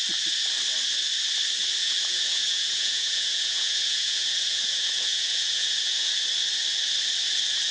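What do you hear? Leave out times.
Steady insect chorus: an even, high-pitched drone that holds at one level without a break.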